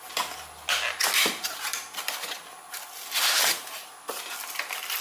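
A small cardboard box being opened and unpacked by hand: scattered scrapes, taps and rustles of cardboard and packing wrap, the loudest about three and a half seconds in.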